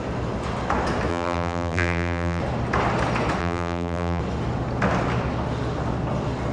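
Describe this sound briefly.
LiftMaster Professional commercial chain-drive garage door operator raising a large sectional door: a steady motor drone under the rattle of the chain and door running up its tracks.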